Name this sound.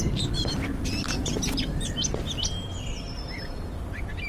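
bird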